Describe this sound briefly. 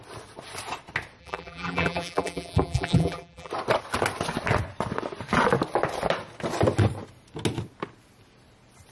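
Clicks and knocks of RC battery boxes being handled.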